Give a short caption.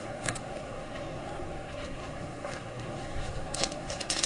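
Foil trading-card pack wrapper crinkling and tearing open, with small clicks and rustles of cards being handled.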